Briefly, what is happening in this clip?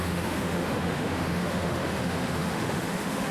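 Kubota rice combine harvester's diesel engine and harvesting machinery running steadily under load as it cuts rice: a constant heavy drone with a wide mechanical rush over it.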